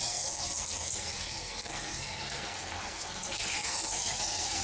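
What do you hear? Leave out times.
Hot oil in a kadai sizzling as cornflour-coated boiled egg halves are dropped in to deep-fry.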